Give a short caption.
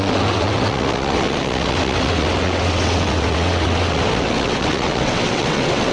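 Rain-swollen river in flood, its water rushing steadily.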